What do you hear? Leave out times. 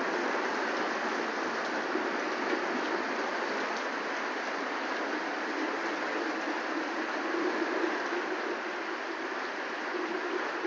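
Heavy cloudburst downpour: a steady, dense hiss of rain pouring onto gravel, paving and grass.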